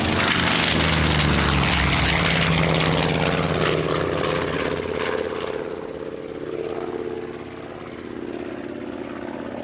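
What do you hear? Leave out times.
Focke-Wulf Fw 190 A-8's radial engine running loud at high power on the runway. After a sudden cut.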